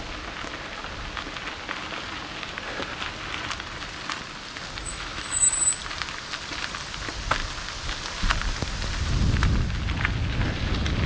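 Mountain bike tyres crunching and crackling over loose gravel while riding, with wind buffeting the microphone. The wind rumble grows heavier from about eight seconds in.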